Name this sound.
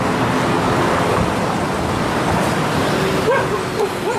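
dog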